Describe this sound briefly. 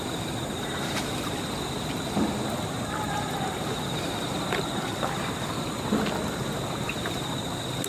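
Steady outdoor background noise: a low rumbling hiss under a constant high-pitched hum, with a few sharp clicks and faint short sounds scattered through it.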